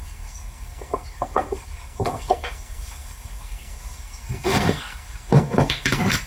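Handling noises on a tabletop: a few light clicks, a short rustle, then a cluster of sharp knocks about five and a half seconds in, the first the loudest, as a plastic UV/LED nail lamp is handled and its power button pressed.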